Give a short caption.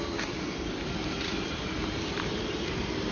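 Segway motors and gearboxes whining as the riders roll along, the whine slowly rising and falling in pitch with their speed, over a steady low rumble of wind on the microphone and tyres on pavement.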